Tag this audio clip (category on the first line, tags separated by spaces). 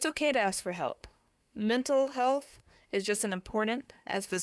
Speech > Solo speech
EndTheStigma MentalHealthMatters PSA SelfCare SupportEachOther Wellness YouAreNotAlone